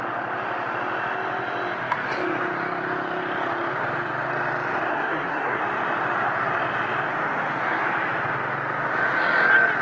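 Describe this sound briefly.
Steady road and traffic noise heard from a small motorcycle riding through city traffic.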